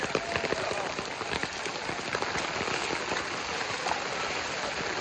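Heavy rain pouring onto a flooded street: a dense, steady hiss with many close drops striking sharply through it.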